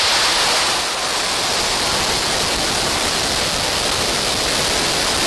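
SpaceX Falcon 9 rocket's nine Merlin 1D first-stage engines firing just after liftoff: a loud, steady rushing noise spread across all pitches, slightly louder in the first second.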